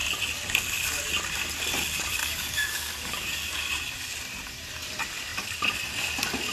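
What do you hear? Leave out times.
Stainless steel bottle turntable running with a steady low hum, plastic bottles rattling and knocking against each other and the guide rail as they ride around.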